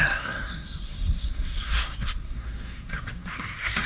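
A small bird chirps briefly in the background, followed by a couple of light sharp clicks about two seconds in.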